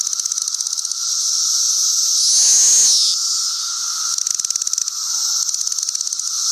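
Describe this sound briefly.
Chorus of Brood XIII 17-year periodical cicadas: a continuous, loud, high-pitched drone of many males singing at once.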